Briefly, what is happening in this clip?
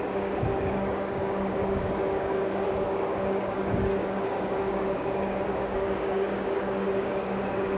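Ford Fiesta ST's turbocharged 1.6-litre four-cylinder, on its stock tune, making a full-throttle pull on a chassis dyno over a steady loud hum.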